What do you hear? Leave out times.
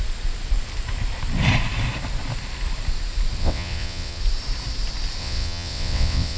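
Low rumble of handling and movement on the action camera's microphone.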